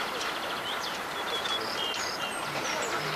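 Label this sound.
birds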